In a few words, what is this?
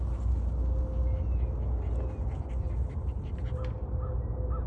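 bird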